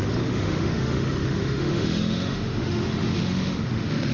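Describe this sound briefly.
Quad (ATV) engine running hard off-road, its pitch rising and falling with the throttle.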